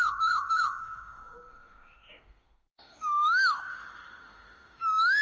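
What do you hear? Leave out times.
Asian koel calling: a rapid series of about six rising notes.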